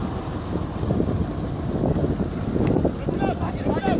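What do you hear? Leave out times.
Wind rumbling on the microphone over open-air pitch ambience.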